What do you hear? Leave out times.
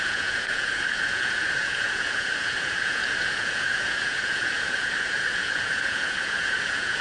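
Shallow stream water running steadily over stones in riffles.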